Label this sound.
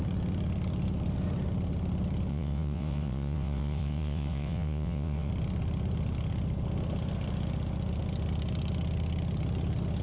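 motorcycle engine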